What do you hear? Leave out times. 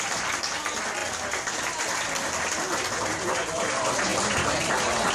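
A small crowd applauding and cheering.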